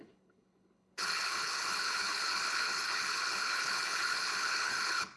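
Saeco Royal OTC's cappuccinatore frothing milk: a loud, steady hiss of steam drawing milk and air through the frother. It starts suddenly about a second in and cuts off suddenly about four seconds later.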